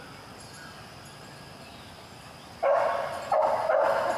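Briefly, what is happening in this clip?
A single hunting hound giving tongue, barking while trailing a rabbit.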